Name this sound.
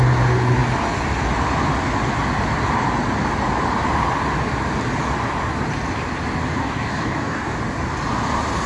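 ambulance siren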